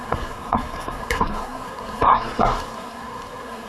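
About five light, irregular taps and clicks on a laptop keyboard as a login is typed on a Lenovo Yoga 2 Pro, over a faint steady hum.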